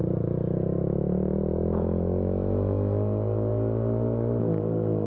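Yamaha XSR155's single-cylinder engine pulling under way, its note climbing slowly and steadily. Near the end the note breaks briefly, then eases down again.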